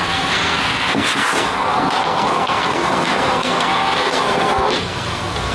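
Cloth rag rubbing over a concrete countertop, wiping off excess beeswax, a steady scrubbing hiss with small clicks that eases a little about five seconds in.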